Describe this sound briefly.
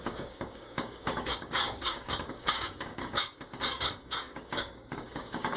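A microfiber cloth rubbed by hand over a polished stovetop to wipe off the polish.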